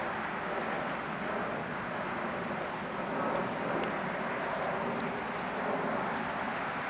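Boeing 757-200 twin jet engines at takeoff climb power, a steady, even jet noise as the airliner climbs out.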